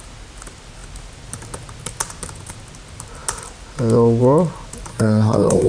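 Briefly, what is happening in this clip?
Typing on a computer keyboard: scattered key clicks throughout.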